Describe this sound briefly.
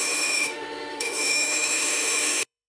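Worksharp WS3000 sharpener motor running steadily, with the back of a steel plane iron pressed flat on its spinning 120-grit abrasive disc.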